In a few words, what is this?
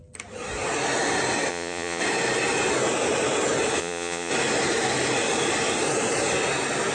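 hair dryer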